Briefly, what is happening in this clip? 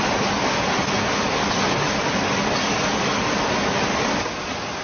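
Automatic carton encasing machine running: a steady hiss and hum of machinery, with a few sharp clicks and knocks from its moving parts as it folds a cardboard case.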